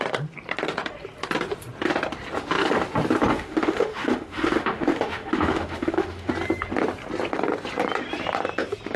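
Goats crunching hand-fed treats, a quick irregular run of crunches and rustles in a small wooden shed.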